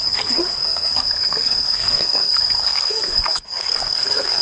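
Stream water flowing and splashing, with a steady high-pitched whine over it. The sound cuts out for an instant about three and a half seconds in.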